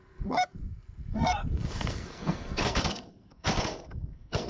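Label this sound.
goose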